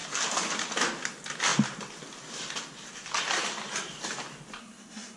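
Irregular crunching and rustling of loose debris and rubbish underfoot, in a few bursts, with a single short knock just under two seconds in.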